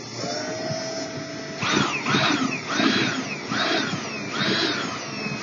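Power drill driving a screw into a wall. The motor whines steadily at first, then the trigger is pulsed in about six short bursts, each whine rising and falling.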